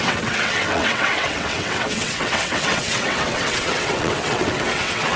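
High-pressure water jet from a pressure-washer lance hissing and spattering steadily against the truck's mud-caked metal air-intake housing and chassis.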